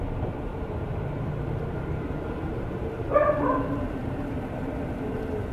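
Steady background hiss and hum of a night-time outdoor phone recording, with one short, falling pitched cry about three seconds in.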